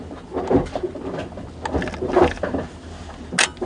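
A Canon EOS 6D camera body handled with cotton-gloved hands: soft rubbing and rustling against the body and controls, then one sharp click near the end.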